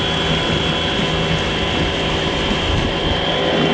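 Homemade brushless electric outboard motor running steadily under load, a high whine over the running noise, with strange sounds from its second-hand Carver lower-unit gearbox, which the owner takes for a worn-out gearbox that binds and overloads the motor.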